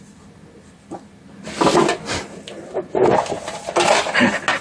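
Tin chocolate-box speaker enclosure being picked up and tilted by hand, giving a few irregular metal knocks and scrapes. It is quiet for about the first second and a half.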